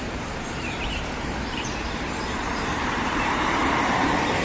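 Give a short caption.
Road traffic.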